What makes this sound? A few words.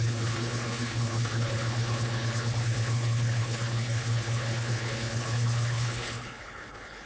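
machine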